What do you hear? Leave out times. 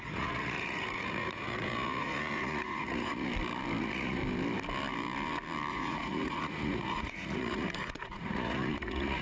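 Kawasaki KFX450R quad's single-cylinder four-stroke engine at race speed, revving up and down continually as the rider works the throttle and shifts through the gears.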